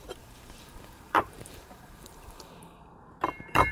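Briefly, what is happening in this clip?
Hard objects knocked and clinked together: scattered light clicks and a few louder knocks.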